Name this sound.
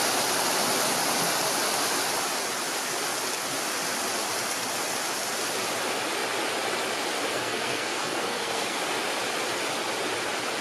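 stream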